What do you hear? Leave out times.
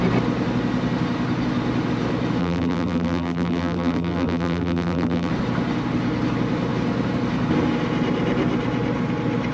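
Metal lathe running, turning an offset stud held in a four-jaw chuck with the cutting tool on the work: a steady machine drone, with a couple of faint clicks early on.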